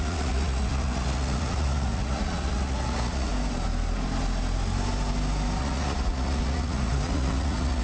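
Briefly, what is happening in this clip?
Diesel engine of a large Taylor forklift running as the truck drives and manoeuvres, the engine note rising and falling with the throttle.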